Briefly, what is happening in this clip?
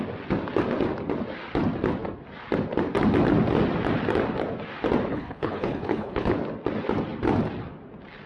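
Aerial fireworks bursting one after another.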